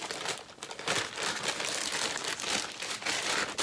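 Yellow plastic courier mailer satchel crinkling and rustling continuously as it is handled open and a box is pulled out.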